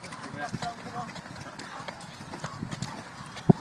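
Many people hopping up concrete steps, their feet landing in an irregular patter of short slaps and knocks, with one louder low thump near the end. Faint voices call in the background.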